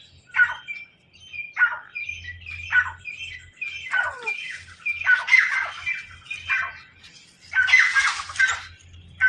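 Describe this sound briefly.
Wild partridge (teetar) calling.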